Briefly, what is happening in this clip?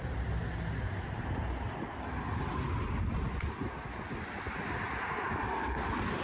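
Outdoor city street traffic: a low steady rumble.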